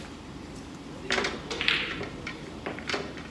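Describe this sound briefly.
Pool balls and cue knocking: a handful of separate sharp clicks.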